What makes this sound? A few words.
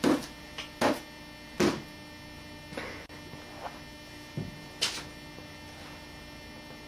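hum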